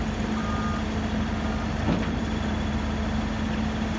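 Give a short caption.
Ecohog ECS 2000 separator running with a steady, continuous machine drone as its conveyor discharges shredded wood.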